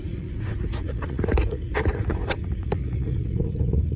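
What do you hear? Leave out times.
New Holland T1510 compact tractor's diesel engine idling with a steady low rumble.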